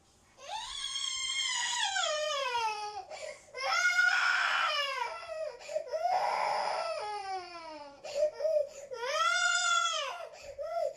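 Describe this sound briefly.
Toddler crying in long wails, one after another, about a dozen of them with short breaths between, the pitch bending up and falling away in each. A fretful cry of frustration at not being let outside.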